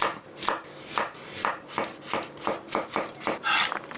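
Chef's knife chopping carrot on a wooden cutting board: a run of even knocks, about two to three a second. Near the end comes a short scrape as the blade pushes the diced carrot across the board, then one more knock.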